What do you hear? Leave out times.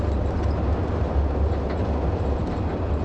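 Highway coach driving at speed, heard from inside the cabin: a steady low rumble of engine and road noise.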